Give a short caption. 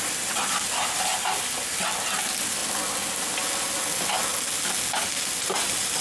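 Macaroni, onion, ham and corn sizzling in a frying pan while being stir-fried with wooden chopsticks.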